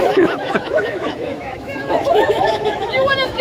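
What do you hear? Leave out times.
People talking, several voices overlapping at times.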